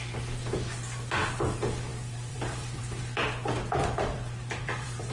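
Wooden spoon stirring browning ground beef in a frying pan: scraping, with several sharp knocks of the spoon against the pan, the loudest about a second in. A steady low hum runs underneath.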